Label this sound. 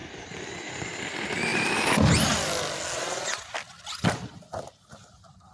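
RC car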